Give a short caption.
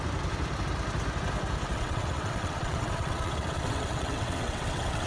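Motorcycle riding through traffic: a steady rush of wind on the microphone over a low engine rumble.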